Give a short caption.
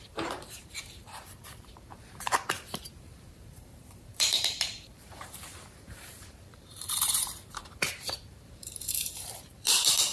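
Glitter shaken out of small plastic shaker containers onto slime: irregular bursts of rattling and sprinkling, with sharp clicks of the plastic containers, separated by short quiet gaps.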